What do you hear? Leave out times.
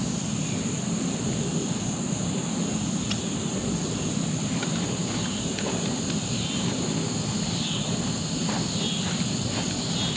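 Steady chorus of insects: a high drone with a fine pulsing texture that holds throughout. A few faint clicks sound now and then.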